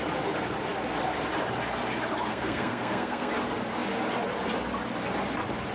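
Small boat under way: a steady motor hum with water rushing and splashing along the hull.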